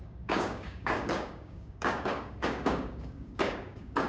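Performers' body percussion: sharp rhythmic hits, often in pairs, about two or three a second.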